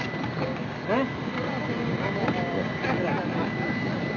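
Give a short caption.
Several people talking at once, their words indistinct, over a steady rushing noise with a thin, steady high-pitched tone.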